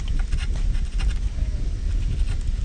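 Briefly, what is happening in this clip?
Steel chisel paring wood by hand, the edge cutting through the grain in many small sharp clicks and crackles, over a loud steady low rumble.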